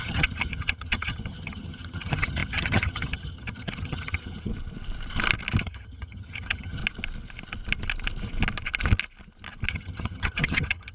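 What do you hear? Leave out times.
Mountain bike riding fast down a rough dirt trail: tyres rolling and crunching over dirt and stones, with the bike rattling and clicking over bumps and a low rumble throughout.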